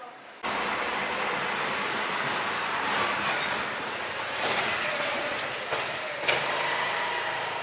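Street ambience: steady traffic noise with indistinct voices and a few high chirps, starting abruptly about a second in.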